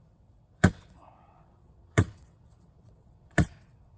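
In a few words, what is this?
fence post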